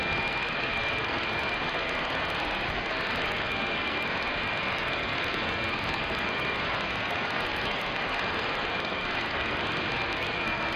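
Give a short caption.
NOAA-19 weather satellite APT signal heard through a radio receiver: a steady high tone, the image subcarrier, buried in loud even static hiss.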